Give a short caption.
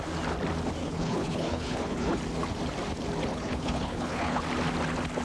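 Outboard motor pushing a long wooden dugout canoe, running at a steady pitch, with water rushing along the hull and wind on the microphone.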